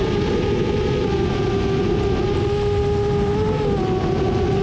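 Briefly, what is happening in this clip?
Motor-and-propeller whine of a 7-inch FPV quadcopter (EMAX 2807 1500Kv motors on 7-inch three-blade props) in flight.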